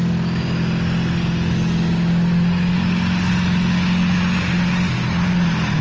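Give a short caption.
Pulling trucks' diesel engines running hard under full load as they drag a weight-transfer sled. The first truck's engine fades, with a whistle falling in pitch.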